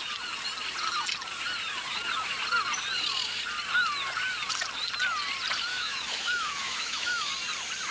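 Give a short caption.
A flock of wetland birds calling together: many short notes that each rise and fall in pitch, overlapping continuously, with a few faint ticks among them.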